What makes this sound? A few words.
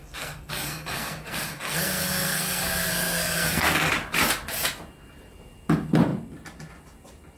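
drill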